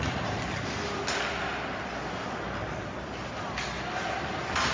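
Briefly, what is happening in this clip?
Ice hockey game in play.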